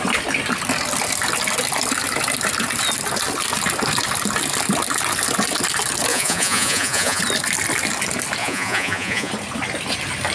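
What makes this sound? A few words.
water feature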